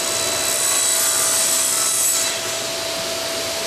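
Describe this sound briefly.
Table saw ripping plywood into strips.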